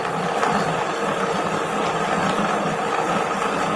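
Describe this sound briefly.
Electric countertop blender motor running steadily, chopping fibrous banana stem heart in water.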